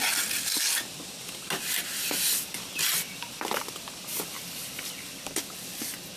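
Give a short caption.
Mason's trowel scraping and tapping as wet cement mortar is spread and flicked onto a concrete block wall: irregular scrapes and clicks.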